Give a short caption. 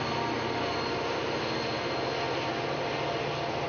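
MARC commuter train's diesel locomotive running steadily under power as the train pulls out of the station, a deep engine drone with a thin high whine above it.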